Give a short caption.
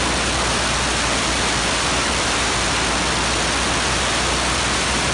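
Pneumatic needle scaler (chipping gun) running continuously, its needles hammering rust and scale off steel.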